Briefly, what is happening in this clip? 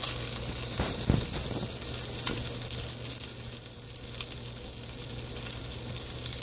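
Bacon wrapped around a grilled cheese sandwich sizzling and crackling in hot bacon grease in a frying pan, with scattered small pops over a steady low hum.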